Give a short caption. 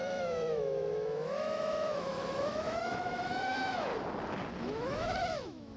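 FPV racing quadcopter's Lumineer 2206 2350 kV brushless motors spinning HQ 5x4.5x3 tri-blade props, heard from the onboard camera: a loud motor-and-prop whine that rises and falls sharply with on-and-off throttle.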